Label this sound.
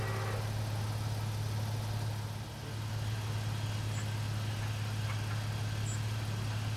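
steam locomotive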